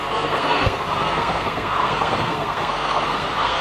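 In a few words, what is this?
train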